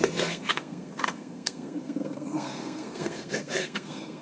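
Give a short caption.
Chef's knife dicing a raw mango snapper fillet on a plastic cutting board: a dozen or so irregular taps and scrapes as the blade goes through the flesh and meets the board.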